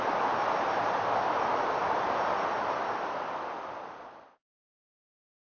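Steady outdoor woodland background noise, an even hiss with no distinct events. It fades out and gives way to silence about four seconds in.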